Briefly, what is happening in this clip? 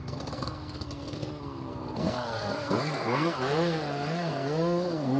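Off-road dirt bike engines running continuously on a trail.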